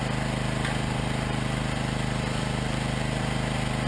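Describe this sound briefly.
Regon R1 firewood processor running steadily as a log is fed into it.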